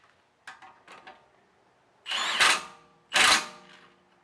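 Milwaukee cordless impact wrench tightening the nut on a lower rear shock mounting bolt: a few light metal clicks, then two short bursts of hammering, about a second apart.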